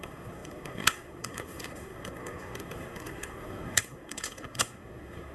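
Sparse light clicks and ticks of a thin hand tool poking among the parts inside the opened plastic case of a radio-control transmitter. The sharpest clicks come about half a second in and again near three and a half and four and a half seconds in, over a faint steady hum.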